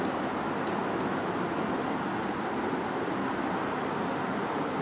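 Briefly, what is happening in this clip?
Steady background noise throughout, with faint taps and scratches of chalk writing on a blackboard.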